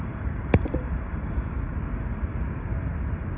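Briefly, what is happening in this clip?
Harbour ambience: a steady low rumble.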